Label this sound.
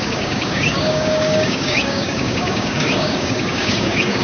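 bird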